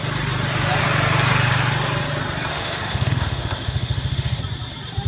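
Motorcycle engines on the road: one passes by, loudest about one and a half seconds in, then from about halfway through a small motorcycle engine idles with a rapid, even low putter.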